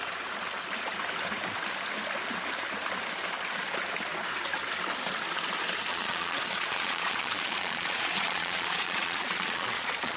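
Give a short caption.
Small woodland creek running over rock ledges in little cascades.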